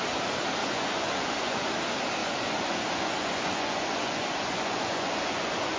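Waterfall rushing steadily, an even wash of falling water with no breaks.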